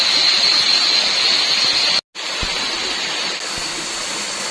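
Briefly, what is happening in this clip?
Steady night-forest ambience: an even hiss under a steady high-pitched drone.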